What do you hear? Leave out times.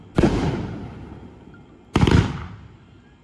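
Pyro Diablo Wild Hawg 500-gram cake firing its shells.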